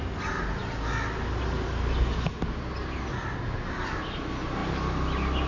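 Birds calling: a crow cawing several times in quick succession early on, then higher short chirps of small birds, over a steady low rumble.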